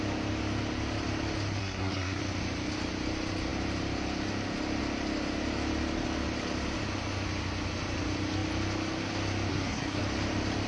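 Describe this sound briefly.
ATV engine running steadily while driving along a road, its pitch holding nearly constant with little revving, over a continuous rush of road and air noise.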